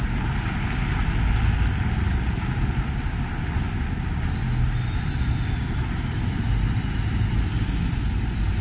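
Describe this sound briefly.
City street noise heard while walking: a steady low rumble of traffic mixed with wind on the microphone.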